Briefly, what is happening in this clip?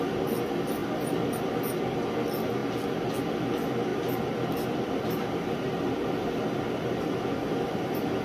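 Portable propane heater running with a loud, steady roar. Faint, irregular light clicks of a ratchet turning bolts sit above it.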